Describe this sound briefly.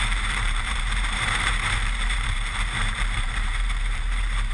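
Cessna 170B's engine and propeller running as the plane rolls on the ground on tundra tires, with wind rushing over the fuselage-mounted microphone.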